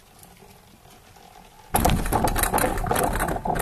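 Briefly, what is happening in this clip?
Chairlift chair passing a pylon, its cable and grip running over the tower's sheave wheels.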